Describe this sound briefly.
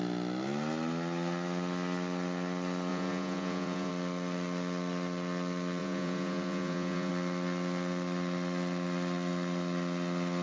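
Large RC model biplane's engine in a ground run-up, propeller spinning, running at a steady pitch.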